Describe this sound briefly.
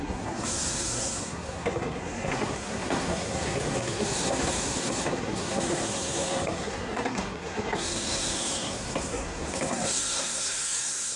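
Ontario Northland Northlander passenger cars rolling past at close range as the train pulls out, steel wheels clicking over the rail joints under a steady rumble and hiss. The sound drops away briefly a few times.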